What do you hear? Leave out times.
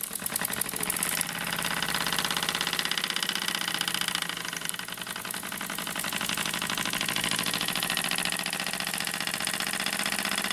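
Jensen 60 model steam engine running steadily with a mechanical hum.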